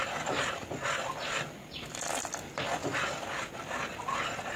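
A wooden spoon stirring sugar syrup made from coconut water in a metal pan on the stove, with soft, irregular scraping and sloshing strokes and a sharp click about two and a half seconds in.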